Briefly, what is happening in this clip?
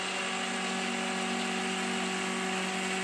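End mill on a CNC milling machine cutting a circular pocket in cast iron at 2500 RPM, a steady pitched machining hum with several tones.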